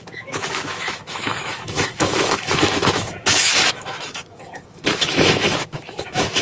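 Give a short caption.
Hands packing a nylon backpack.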